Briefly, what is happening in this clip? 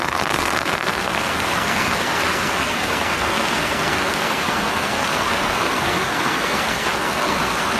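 Steady rain falling.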